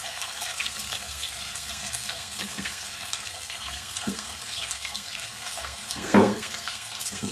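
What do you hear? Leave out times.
Chopped tomatoes sizzling in hot oil in a stainless steel pot, starting suddenly as they go in and slowly easing off. A few short knocks of the steel ladle against the pot.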